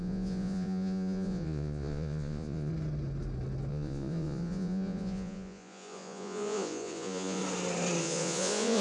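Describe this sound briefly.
Hyundai i20 Rally2 car's turbocharged four-cylinder engine at full stage pace on gravel, its revs rising and falling again and again through gear changes.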